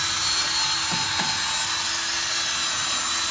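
Cordless drill spinning an abrasive cleaning wheel against the rusty hub mounting face of a large cast-iron brake rotor: a steady grinding hiss over the drill motor's hum. The hub face is being cleaned so the rotor sits straight and true on the brake lathe and gives a good clamping surface.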